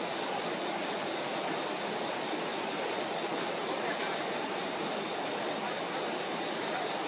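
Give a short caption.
Night insects, crickets, singing.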